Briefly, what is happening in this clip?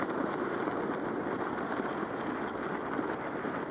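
Zipfy plastic mini-luge sled sliding fast over packed snow: a steady scraping hiss and rumble of the sled's hull on the snow.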